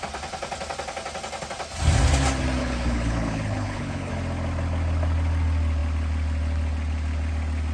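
VR6 engine cranking on the starter with a rapid, even pulsing for about two seconds, catching with a brief rev, then settling into a steady idle. This is the first start after an oil change, run for a few seconds to fill the oil filter before the level is checked.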